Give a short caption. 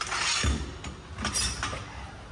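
Irregular knocks, clinks and rustles of things being handled.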